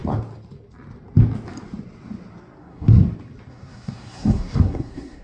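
Large cardboard game box being handled and its deep lid slid up off the base, with dull thumps of cardboard, two louder ones about a second and a half apart, and rubbing between.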